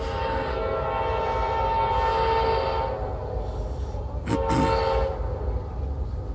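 CSX freight locomotive's air horn sounding a chord of several steady notes: one long blast of about three and a half seconds, a short blast about a second later, then another long blast starting near the end.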